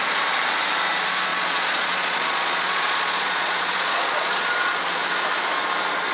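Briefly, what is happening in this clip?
Class 158 diesel multiple unit's engines running as the train moves.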